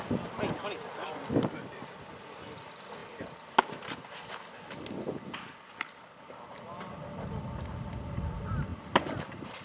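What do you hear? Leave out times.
Outdoor baseball catching drills.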